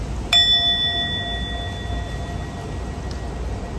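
A brass singing bowl struck once with a wooden striker about half a second in, then ringing with several clear overtones that fade away over two to three seconds, the lowest tone lasting longest.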